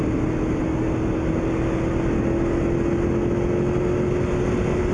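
Aprilia Tuono V4 APRC's V4 engine running through its stock exhaust while the bike is ridden, its note holding steady and rising slightly. Wind rushes over the microphone.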